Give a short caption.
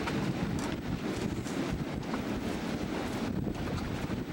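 Wind buffeting a camcorder microphone on a boat out on choppy sea, a steady fluttering rumble with water noise underneath.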